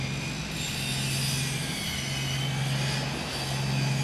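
Car ferry's engines idling at the berth: a steady low drone with an even hiss above it.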